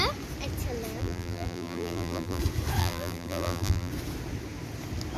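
Wind buffeting the microphone in a low, uneven rumble, with a high child's voice gliding up at the start and a few soft words later on.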